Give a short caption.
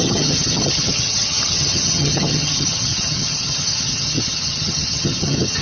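Compressed air hissing steadily from a freight tank car's air brake control valve.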